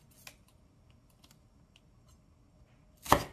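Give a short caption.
Kitchen knife cutting a Korean green onion (daepa) on a wooden cutting board.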